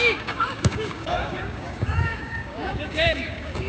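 Voices calling out on an outdoor football pitch, fainter than the close commentary around them, with a couple of short sharp knocks of a football being kicked near the start.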